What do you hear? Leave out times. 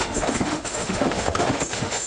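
Dogs ripping and chewing apart a cardboard box: a continuous dense run of tearing, crunching and scuffling.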